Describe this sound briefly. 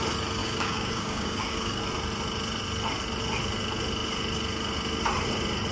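Straw-baling line machinery running steadily, a constant mechanical hum with a few held whining tones and a handful of faint ticks.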